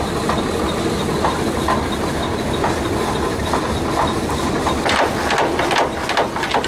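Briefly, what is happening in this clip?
A river barge's engine running steadily.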